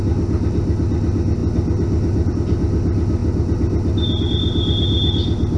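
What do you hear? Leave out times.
Electric train standing at a station platform, its onboard equipment humming steadily in the carriage.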